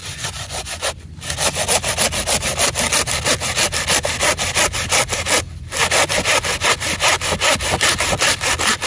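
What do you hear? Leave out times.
Hand saw cutting through the husk of a green coconut in quick back-and-forth strokes.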